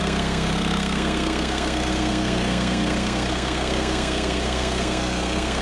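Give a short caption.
Gas engine of a Woodland Mills HM126 portable band sawmill running.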